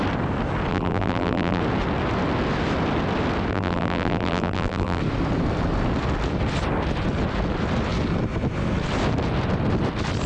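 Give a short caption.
Loud, steady wind noise buffeting the microphone of a camera on a Yamaha MT-07 motorcycle at road speed, with the bike's engine and road noise running underneath.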